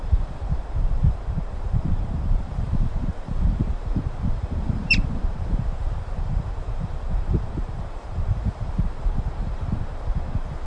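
Wind buffeting the microphone in gusts. About five seconds in, a yellow-bellied marmot gives a single sharp, high chirp that falls in pitch.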